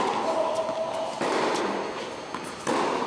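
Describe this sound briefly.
Tennis groundstroke rally on a hard court.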